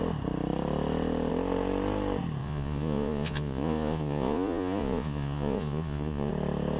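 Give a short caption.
Dirt bike engine under way on a sandy trail, its pitch rising and falling constantly as the throttle is worked.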